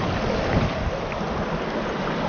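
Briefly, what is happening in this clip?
Small waves washing up and running back over a sandy beach, with wind rumbling on the microphone.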